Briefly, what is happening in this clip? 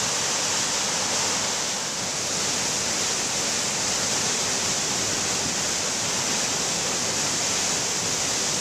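High Force waterfall on the River Tees in full spate, its heavy brown water making a loud, steady rush as it plunges into the gorge.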